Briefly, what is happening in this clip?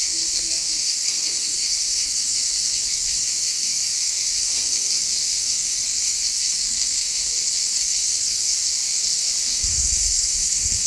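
Steady, loud chorus of summer insects.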